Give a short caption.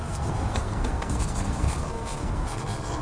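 Drawing tool scratching on paper in a rapid, irregular run of short strokes.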